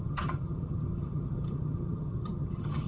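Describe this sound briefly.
Separate clicks of a computer keyboard and mouse.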